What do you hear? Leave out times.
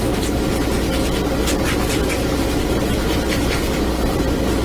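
Light scratching of a wooden stick stirring two-part 30-minute epoxy on a mixing surface, with a few small clicks, over a steady electrical hum.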